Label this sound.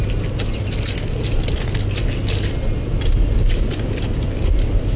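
birds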